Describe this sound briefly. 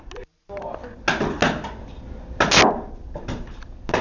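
Mock sword fight with makeshift swords: a run of sharp whacks and clacks of blows landing.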